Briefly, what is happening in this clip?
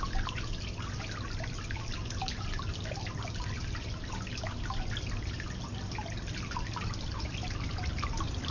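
Water dripping from a leaking tap into a sink, many small drips over a steady background hiss.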